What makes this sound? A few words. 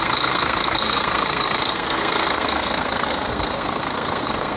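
diesel engine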